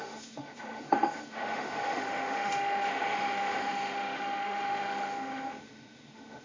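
Power tool from a neighbouring house renovation running with a steady high whine. It starts about a second in after a brief sharp noise and dies away about a second before the end.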